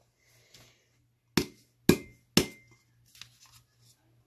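Three sharp knocks about half a second apart, the last two followed by a brief ringing tone: a glitter-coated tumbler being tapped down to knock off loose glitter.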